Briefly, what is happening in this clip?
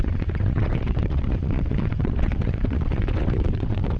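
Wind buffeting the microphone of a moving motorcycle: a loud, steady rush and low rumble that buries any engine sound.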